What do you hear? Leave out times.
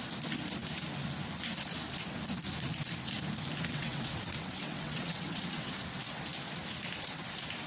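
Steady rainfall: an even hiss dotted with many individual drops ticking.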